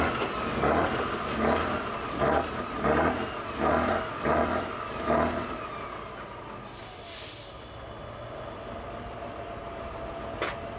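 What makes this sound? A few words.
truck engine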